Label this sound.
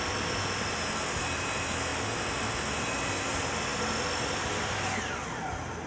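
miter saw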